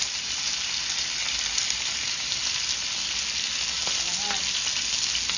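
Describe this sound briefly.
Two bone-in ribeye steaks sizzling steadily in melted butter and olive oil in a ridged grill pan over medium heat, with occasional light clicks and scrapes of a metal spoon basting them.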